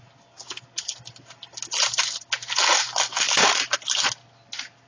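Foil trading-card pack wrapper being torn open and crinkled by gloved hands, in several loud crackly bursts, the loudest about three and a half seconds in, after a few faint clicks.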